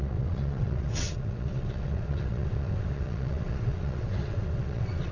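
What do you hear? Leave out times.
Diesel engine of a Tigercat log loader running steadily, heard from inside the operator's cab as a deep, even rumble. A few light clicks come through it.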